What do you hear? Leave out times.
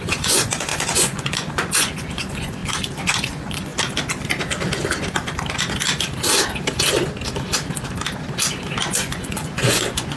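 Someone eating: chewing and biting with irregular crunchy clicks, and now and then utensils clinking against dishes.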